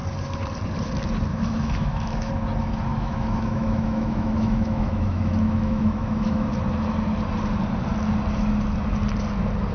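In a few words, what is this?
engine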